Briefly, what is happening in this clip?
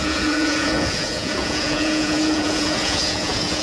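Boeing 777-200's jet engines running as the airliner taxis close by: a steady high whine over a low hum and rumble.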